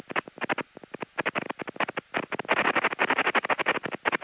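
Crackling, stuttering static on the aircraft's radio and intercom audio: rapid, irregular crackles that cut in and out, with faint rising squeals about every half second.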